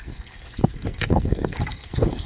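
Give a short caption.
Water sloshing and splashing in a tub as a hand reaches in to grab a small carp.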